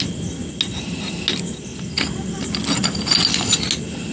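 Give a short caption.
Flat pieces of pale stone clinking and knocking against one another as a hand shifts and picks through a pile of them, in irregular clusters of sharp clicks.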